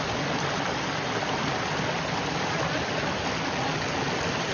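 Shallow rocky stream rushing and splashing over boulders in a small cascade, a steady even rush of water.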